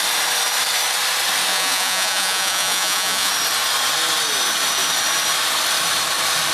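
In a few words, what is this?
sandpaper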